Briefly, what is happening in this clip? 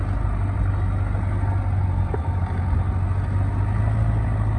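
JCB 3DX backhoe loader's diesel engine running steadily as the machine drives along: a continuous low engine drone.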